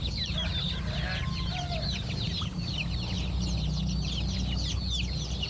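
A flock of young KUB kampung chickens peeping constantly, many short falling peeps overlapping, with a few lower clucks in the first couple of seconds.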